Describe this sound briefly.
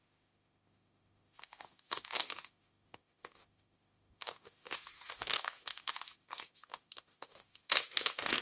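Plastic packaging being crinkled and torn open by hand as a cable is unwrapped: four or five bursts of rustling and crackling with short pauses between.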